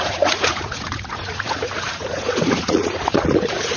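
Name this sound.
water splashing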